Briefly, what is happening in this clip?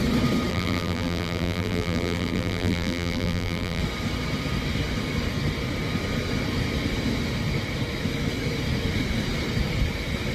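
Long rake of Drax biomass hopper wagons rolling past at speed: a steady rumble of wheels on rail.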